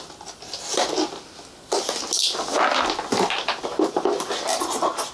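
A cardboard jigsaw puzzle box being opened and its contents handled: irregular crinkling and scraping with sharp clicks, a few at first and then a dense run of them.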